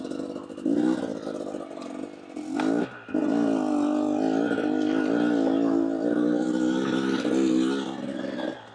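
KTM EXC 250 enduro motorcycle engine pulling at low speed off-road. It gives short throttle blips about a half and two and a half seconds in, then a sustained pull of about five seconds with the revs rising and falling slightly. It drops back near the end with one last quick blip.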